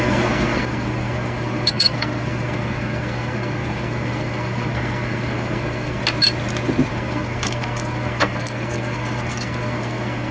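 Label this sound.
lathe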